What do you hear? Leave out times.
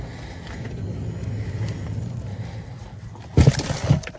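Rustling and handling noises.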